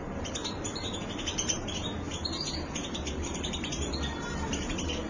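Weaned European goldfinch chicks feeding, with a rapid run of short, high ticks starting about half a second in.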